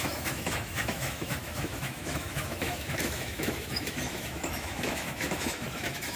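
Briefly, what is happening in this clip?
Canadian National 7470 steam locomotive and its passenger coaches rolling past close by. Rumbling throughout, with the wheels clicking and clanking over the rail joints.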